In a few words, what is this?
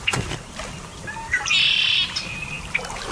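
bird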